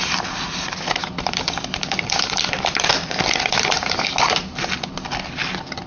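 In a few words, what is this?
foil wrapper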